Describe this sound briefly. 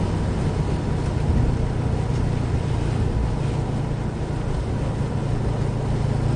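A car's engine heard from inside the cabin while lapping a race track.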